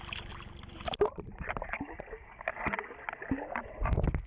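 Water splashing at a swimming pool's surface, then the microphone goes under with a knock about a second in, and everything turns muffled: sloshing and knocks from a child swimming, with a heavy low rumble near the end.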